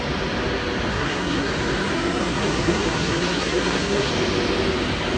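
Class 390 Pendolino electric train running slowly alongside the platform: a steady hum and rumble with a low drone, starting abruptly.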